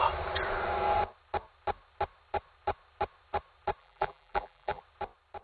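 A man's brief shout over a noisy film soundtrack, which cuts off about a second in. It is followed by even ticks, about three a second, that fade out near the end.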